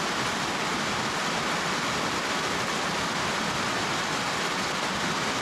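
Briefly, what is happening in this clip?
Steady rushing of a small creek running over rocks.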